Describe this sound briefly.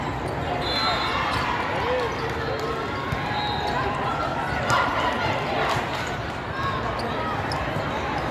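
Volleyball tournament in a large, echoing hall: a steady babble of many voices, with the sharp thuds of volleyballs being hit and bouncing across the courts and brief high squeaks now and then.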